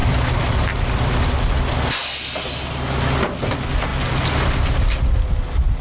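Heavy semi-truck with a long pipe-carrying trailer passing close by on a wet, slushy road: a steady low engine rumble with tyres hissing through the slush, and a brief burst of hiss about two seconds in.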